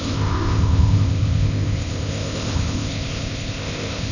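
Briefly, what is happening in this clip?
Heavy truck's diesel engine running steadily under load as it hauls a train car on a multi-axle low-loader trailer.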